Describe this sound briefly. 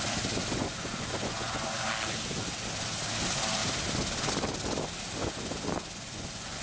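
Sikorsky S-61 twin-turbine helicopter hovering low over water: a steady, loud rotor and turbine noise with a continuous hiss of rotor downwash.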